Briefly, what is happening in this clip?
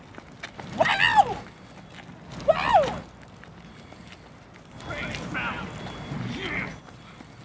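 A man's wordless whoops and yells, sweeping up and down in pitch, in imitation of a roller-coaster ride.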